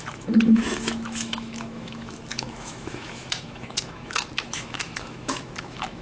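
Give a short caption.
Close-up eating of ice cream: biting and crunching through chocolate coating and cone wafer, with chewing and many short wet mouth clicks and smacks throughout.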